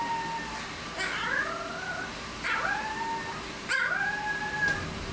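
Very young Malamute–Husky puppy howling: a string of short, high howls, a new one about every second and a half. Each starts sharply and slides down into a briefly held note.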